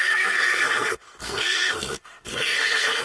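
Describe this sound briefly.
Loud animal calls.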